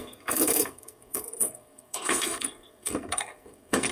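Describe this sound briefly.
Metal and plastic parts of an HP LaserJet 1300 fuser assembly being taken apart and handled: irregular clicks and clinks of small metal brackets and springs.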